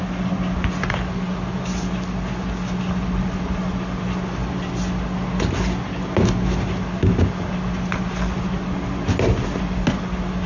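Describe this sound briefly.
Handling noise: a few sharp knocks and taps as the shoes are handled.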